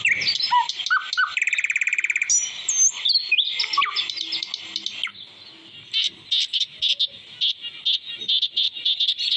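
Several birds calling and singing together: varied whistled and slurred notes, a fast buzzy trill about one and a half seconds in, and in the second half a steady run of short sharp chips about four a second.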